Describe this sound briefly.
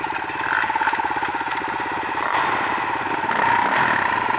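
Dirt bike engine running steadily under way on a muddy trail, its note rising and falling a little.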